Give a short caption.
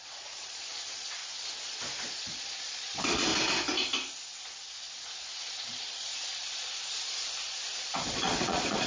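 Sea bass fillets frying in butter in a frying pan, a steady sizzle. A metal spoon clatters and scrapes against the pan several times.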